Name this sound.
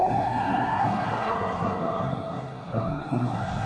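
siren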